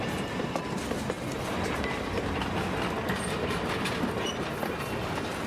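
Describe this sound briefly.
Excursion train cars and caboose rolling past close by: a steady rumble of steel wheels on rail, with clicks over the rail joints and occasional brief high squeaks from the wheels.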